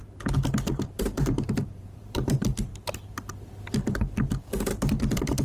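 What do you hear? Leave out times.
Typing on a computer keyboard: runs of quick key clicks broken by a few short pauses.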